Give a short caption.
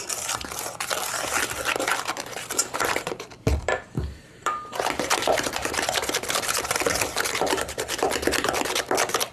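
Wooden slotted spatula beating egg yolks and sugar in a stainless steel bowl: fast, continuous scraping and clicking against the metal.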